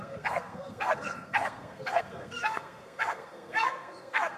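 Dutch shepherd barking steadily at about two barks a second while it stands guarding a motionless helper in a bite suit.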